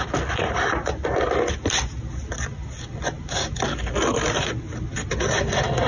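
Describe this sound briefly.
Scissors snipping through sketchbook paper: a faint, irregular run of short cuts, with the paper rustling as it is turned between snips.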